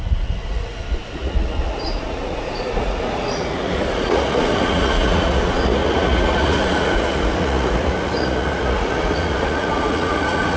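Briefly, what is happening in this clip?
Melbourne suburban electric multiple unit running in along the station platform.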